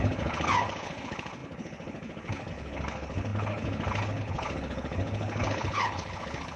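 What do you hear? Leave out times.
Diesel engine of a kora-kora swing ride running hard with a fast, steady knocking, driving the rubber wheels that push the swinging boat.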